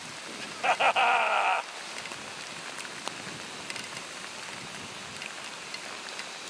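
Steady hiss of splashing water, with a brief loud high-pitched sound of several tones about a second in.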